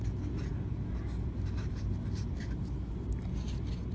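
Felt-tip marker writing on paper: a run of short, faint scratching strokes as letters are drawn.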